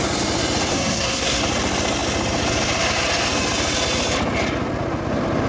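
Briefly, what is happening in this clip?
Homemade bench circular saw ripping long timber boards.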